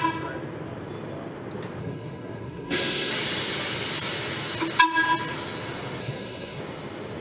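Horn of the electric snow-sweeper streetcar C-145 giving a short toot at the start and another toot in two or three quick pulses about five seconds in. Between the toots a loud steady hiss starts about three seconds in and fades after the second toot.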